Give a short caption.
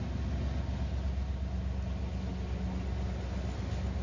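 Freight train diesel locomotives (EMD SD70M-2, GE C40-8W and GE ES44DC) going by, engines running with a steady low drone.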